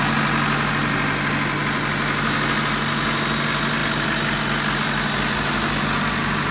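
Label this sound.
diesel engine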